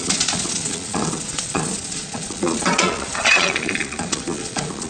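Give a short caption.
Curry leaves, crushed shallots, garlic and chilli flakes sizzling and crackling in hot oil in a stainless steel pan. A wooden spatula stirs them, scraping across the pan in short irregular strokes.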